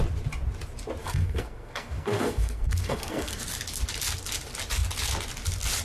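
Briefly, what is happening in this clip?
A sealed trading-card box and its foil pack being torn open by hand: wrapper and foil ripping and crinkling, with sharp taps and clicks against the cardboard box.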